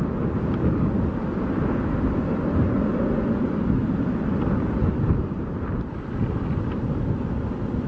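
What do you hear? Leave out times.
Steady low rumble of airport ramp noise from aircraft and ground equipment, with a faint steady hum underneath.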